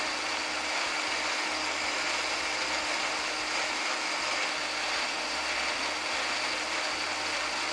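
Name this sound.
blender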